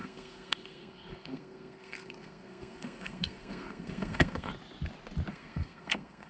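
Scattered light clicks and knocks from a fishing rod, reel and a small sunfish being handled in an aluminium boat as the fish is swung aboard and unhooked. A faint steady hum runs underneath and stops about two-thirds of the way through.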